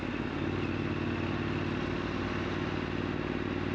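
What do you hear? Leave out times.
Triumph Scrambler 1200 XC's 1200 cc parallel-twin engine heard from the rider's seat in city riding.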